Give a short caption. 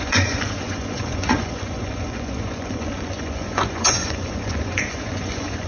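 Slotted metal spoon stirring shredded beef and chopped vegetables in a metal skillet, clinking and scraping against the pan at irregular intervals over a steady low sizzle.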